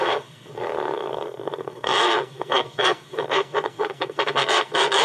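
Doppler beat tone from a homemade 10 GHz microwave radar, played through an amplified speaker as a reflective board moves in front of its horns; the pitch follows the board's speed. It warbles in two longer stretches, then breaks into a quick run of about a dozen short bursts.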